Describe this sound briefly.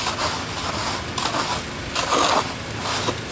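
Snow being scraped and pushed off a brick walkway with hand tools, in irregular scraping strokes.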